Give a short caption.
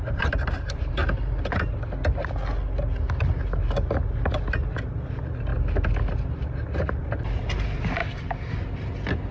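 Irregular clicks and knocks of hands fumbling with plastic dashboard trim and a cable under a car's dashboard, over a steady low rumble.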